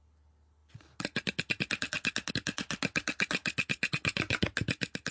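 A metal fork whisking a thin liquid in a ceramic bowl, its tines clicking rapidly and evenly against the bowl at about ten strokes a second, starting a little over half a second in.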